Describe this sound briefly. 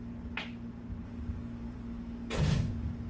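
Hakone Tozan Railway electric train heard from inside the car: a steady electrical hum over a low rumble, with a few knocks and clunks.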